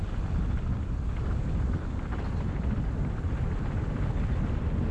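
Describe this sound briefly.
Wind buffeting the microphone of a moving camera: a loud, steady low rumble.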